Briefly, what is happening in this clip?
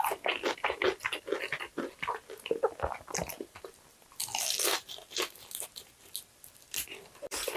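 Close-miked crunching and chewing of crispy boneless fried chicken, continuous and irregular, with a few sharper, louder bites through the crust.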